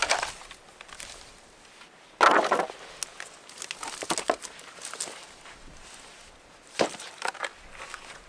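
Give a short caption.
Wooden boards knocking and clattering as they are handled, with a few sharp wooden knocks over a faint rustling background.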